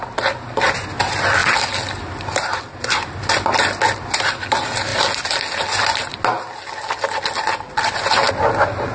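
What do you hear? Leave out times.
A metal spoon stirring thick muffin batter in a ceramic bowl, with irregular scrapes and clinks against the bowl.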